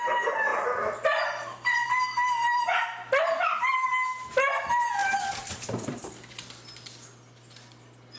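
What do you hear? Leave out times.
Several huskies howling together, their voices overlapping in long, wavering howls.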